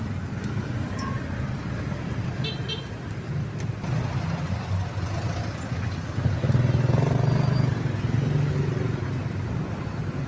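Street traffic running steadily, with a motor vehicle passing loudest about seven seconds in.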